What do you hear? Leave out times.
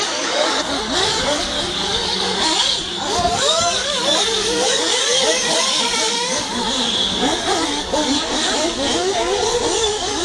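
Several 1/8-scale nitro RC buggy engines racing at once, their high-pitched whines rising and falling over and over as they accelerate and brake around the track.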